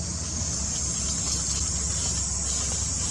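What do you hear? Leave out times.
Steady forest ambience: a constant high hiss over a low rumble.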